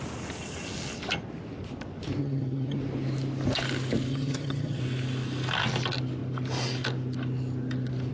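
Electric trolling motor humming steadily at a low, even pitch, starting about a third of the way in. A few sharp clicks and knocks sound over it.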